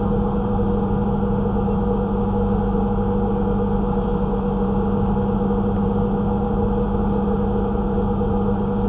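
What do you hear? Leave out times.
Steady engine drone of an idling vehicle: a constant low hum with a few steady tones and no change in pitch or level.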